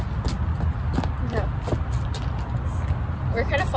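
Rubber lacrosse balls being caught and thrown with lacrosse sticks, giving a scatter of short, sharp knocks and clicks over a low, steady rumble.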